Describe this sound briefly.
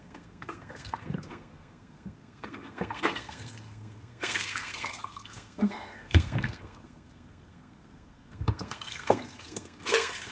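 Sponge sopping up standing water from a dishwasher's filter sump, with water dripping and splashing in irregular bursts.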